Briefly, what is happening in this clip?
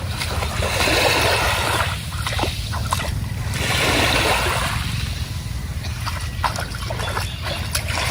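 Small waves washing up on the beach.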